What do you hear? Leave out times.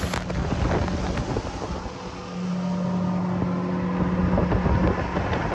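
Outboard motors running steadily at cruising speed, with wind rushing over the microphone.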